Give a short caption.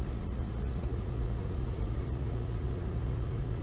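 A steady low hum.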